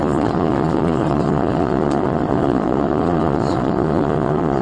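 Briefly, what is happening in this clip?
Airbus A320neo cabin noise: a steady rush of engine and airflow sound, strongest in the low and middle range, unchanging throughout.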